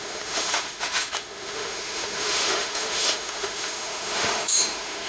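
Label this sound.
cup and saucer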